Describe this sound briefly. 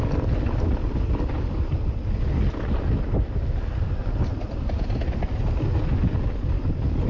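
Wind buffeting the microphone of a helmet or bar-mounted camera on a mountain bike riding down a dirt and gravel trail, with the tyres rolling over the ground and frequent knocks and rattles from the bike.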